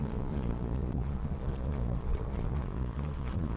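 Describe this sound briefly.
Wind buffeting the microphone of a camera on a moving bicycle: a steady low rumbling rush, with road noise from the ride beneath it.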